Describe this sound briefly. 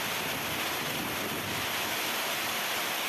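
Heavy tropical rain falling steadily, a dense even rush.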